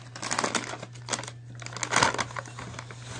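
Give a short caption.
Paper bag rustling and crinkling as hands rummage inside it for a powdered donut.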